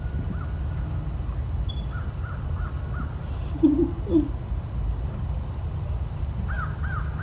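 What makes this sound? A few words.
crow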